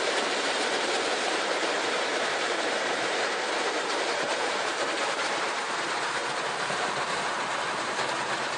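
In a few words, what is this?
car wash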